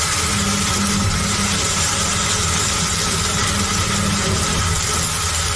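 Steady low mechanical hum with an even hiss over it, unchanging throughout: the constant background running of the kitchen while squid and onions fry in a steel pan on the gas stove.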